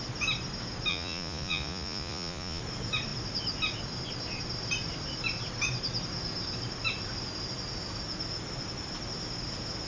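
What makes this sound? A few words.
stilt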